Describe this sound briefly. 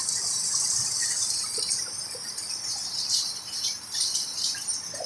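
A steady, high-pitched buzzing chorus of insects that swells and fades in waves.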